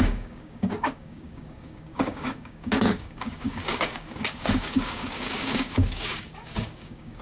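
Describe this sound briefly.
Foil wrappers of Bowman Draft jumbo card packs being torn open and crinkled, among scattered knocks and taps from the packs, cards and box being handled.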